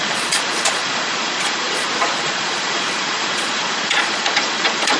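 Scattered light clicks and taps from hands handling the clear plastic front panel and wooden frame of a homemade excavator cab. A few single clicks come in the first half, then a quick cluster about four to five seconds in.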